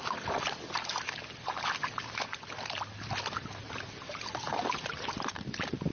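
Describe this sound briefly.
Muddy water sloshing and splashing irregularly in a plastic tub as a plastic toy crocodile is pushed, turned and rubbed about in it by hand.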